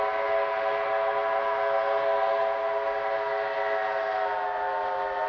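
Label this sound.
steam whistle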